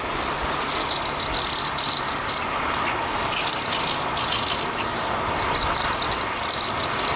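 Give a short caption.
Small birds chirping repeatedly over a steady low rumble.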